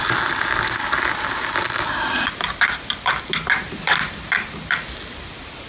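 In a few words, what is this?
pouring water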